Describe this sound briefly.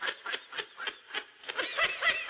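A person snickering.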